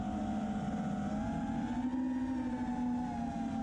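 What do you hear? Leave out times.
GEPRC GR2306 2450KV brushless motors of an FPV freestyle quadcopter, heard from the quad's onboard camera.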